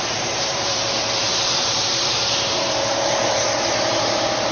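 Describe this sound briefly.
Compressed-air blow gun hissing steadily as it blows rainwater off freshly sprayed clear coat on a car door, drying the panel before the next coat.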